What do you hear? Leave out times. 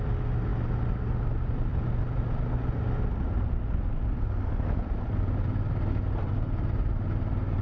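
BMW F850GS Adventure's parallel-twin engine running steadily at cruising speed on a dirt road, under a continuous rush of wind and road noise.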